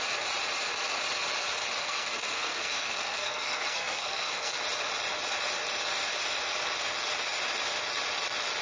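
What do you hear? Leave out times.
Gasless flux-core MIG welding arc from a Multipro inverter welder set at 85 amps.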